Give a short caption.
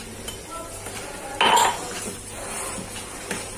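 Wire whisk stirring flour into cake batter in a bowl.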